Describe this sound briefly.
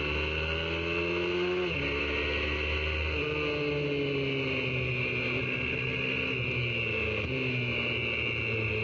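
Single-cylinder engine of a YCF 125cc four-stroke pit bike running hard on a track, heard from on board. Its pitch climbs through the gears with a brief dip at each upshift.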